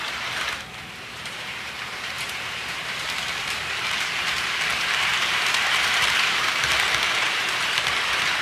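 HO scale model freight train running on Kato Unitrack: a steady rushing rumble of wheels on rail that swells as the train comes closer, peaks as it passes, and fades away near the end.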